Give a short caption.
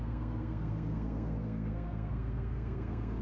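A procession of supercars pulling away one after another past the roadside, their engines revving up with rising pitch, dropping and climbing again as they shift, over a steady low rumble of idling traffic.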